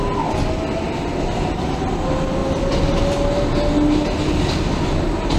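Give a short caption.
New York City subway 4 train pulling away and picking up speed, heard from inside the car.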